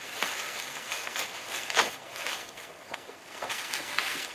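Rustling and crinkling of plastic wrap and cardboard packaging being handled, with sharp crackles about two seconds in and near the end.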